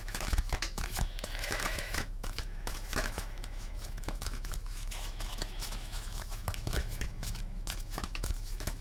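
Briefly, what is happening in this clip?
A deck of oracle cards being shuffled by hand.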